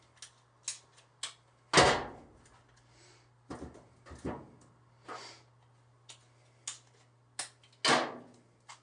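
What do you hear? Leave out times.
Clicks, knocks and rustles of small objects being handled.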